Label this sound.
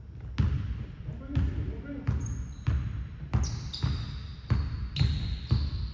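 basketball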